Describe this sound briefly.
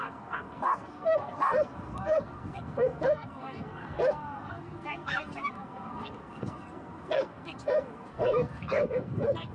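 Shetland sheepdog barking excitedly in play.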